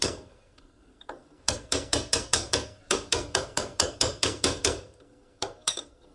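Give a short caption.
Hammer tapping a drift against the notched preload spanner ring of a Suzuki DR650's rear shock, spinning the ring to change spring preload.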